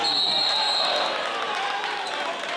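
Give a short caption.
Live basketball game sound in a gymnasium: a ball bouncing on the hardwood court amid many overlapping crowd and player voices and shouts.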